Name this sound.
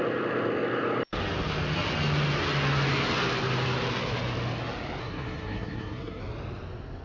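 engine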